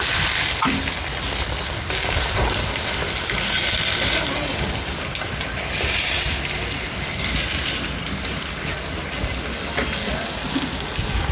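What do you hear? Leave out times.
Low sizzling of chicken and vegetables cooking in their own juices in a clay pot.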